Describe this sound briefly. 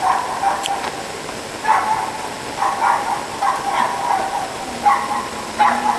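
A dog barking repeatedly in short clusters of barks with pauses between, echoing in a large hall.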